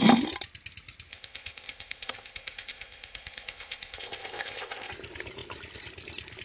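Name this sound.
cooking pot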